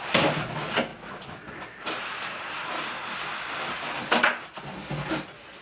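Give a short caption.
Hands unpacking a computer monitor's accessories from the box: an irregular clatter of light knocks and clicks over rustling packaging as cables are taken out and unwrapped.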